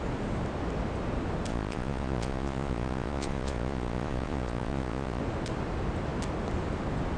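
Computer mouse clicks: about eight sharp, short clicks at uneven intervals, over a steady background hiss and low hum.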